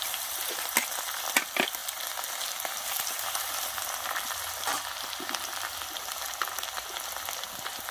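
Sliced onions sizzling steadily in hot oil in an iron kadai, with a few clicks and scrapes of a metal spoon stirring them.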